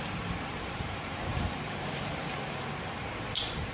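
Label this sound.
gearbox parts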